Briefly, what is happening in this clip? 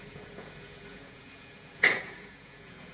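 Tracked excavator's diesel engine running steadily while it knocks apart a concrete building.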